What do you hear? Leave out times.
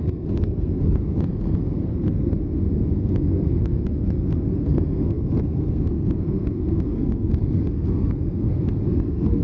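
Steady low rumble of a Boeing 737-800's CFM56-7B engines and the airflow over the fuselage, heard inside the cabin during the climb-out.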